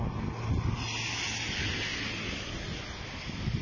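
Wind buffeting a phone microphone in a rainstorm, with a loud hiss of rain and water on wet pavement that sets in about a second in and eases near the end.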